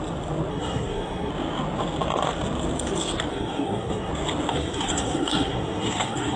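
Footsteps crunching on broken glass and debris: scattered crackles and small cracks over a steady background hiss, with one sharper crack about two and a half seconds in.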